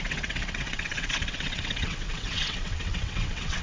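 Small boat engine idling steadily.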